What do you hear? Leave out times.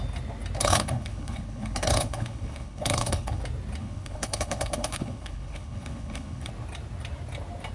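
Antique Veglia mechanical alarm clock ticking faintly and steadily at a quick, even beat.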